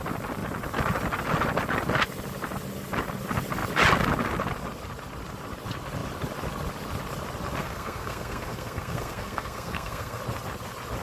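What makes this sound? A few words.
motorboat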